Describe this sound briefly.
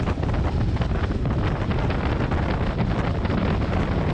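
Wind rushing over the microphone of a motorbike rider at road speed, a steady noisy rumble.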